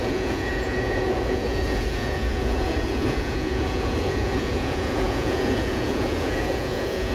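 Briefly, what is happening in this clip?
Freight cars of a CSX mixed manifest train rolling past at a steady pace: a continuous loud rumble of steel wheels on rail, with a thin high wheel squeal coming and going.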